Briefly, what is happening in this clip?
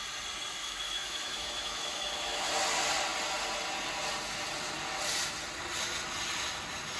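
NER Class P3 (LNER J27) 0-6-0 steam locomotive hissing steam from its open cylinder drain cocks.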